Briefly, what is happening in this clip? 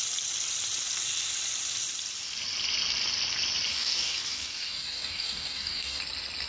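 Spiced fish pieces shallow-frying in oil in a non-stick pan: a steady sizzle.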